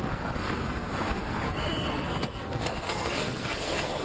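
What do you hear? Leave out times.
Steady rushing of wind and water spray on a motorcycle-mounted camera riding through heavy rain.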